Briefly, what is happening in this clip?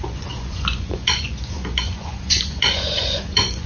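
Chopsticks clicking and tapping against a plate and a small sauce dish: a scatter of short, sharp clicks at irregular intervals.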